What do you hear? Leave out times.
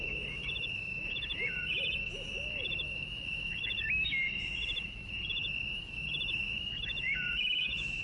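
Wildlife-style ambience: a steady, high-pitched pulsing trill.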